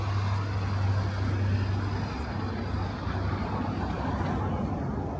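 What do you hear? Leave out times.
Road traffic passing on a city street.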